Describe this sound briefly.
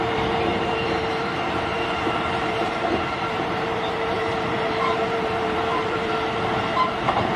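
JR East E531 series electric train running at speed, heard from inside the car.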